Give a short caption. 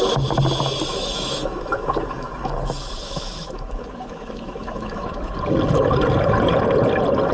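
Scuba diver breathing through a regulator underwater.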